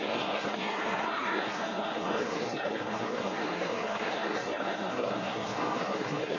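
Many people talking at once in a large hall: indistinct crowd chatter with no single clear voice.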